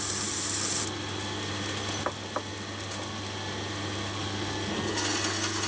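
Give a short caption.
Metal lathe running with a steady motor hum while a carbide turning tool takes light 10-thou cuts off the soft steel end of a quick-change tool-post cam-lock spindle.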